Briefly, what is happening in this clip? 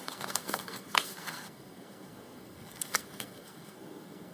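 Small kraft cardboard box being handled and its lid opened: scattered taps and clicks of cardboard with brief papery rustles.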